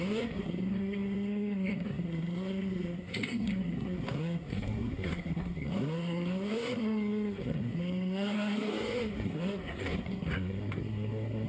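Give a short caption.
Chevrolet 572 big-block V8 in an off-road buggy, revved up and back down again and again under load as the buggy crawls over dirt and rocks, with occasional knocks and clatters from the chassis.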